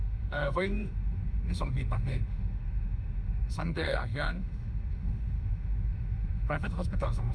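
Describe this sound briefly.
Low, steady road and engine rumble heard from inside a moving car's cabin.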